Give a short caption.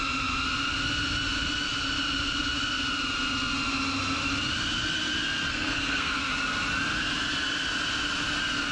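FPV quadcopter's brushless motors and propellers whining, running on a 6S battery, heard from its onboard camera. The pitch rises and falls gently and constantly with throttle.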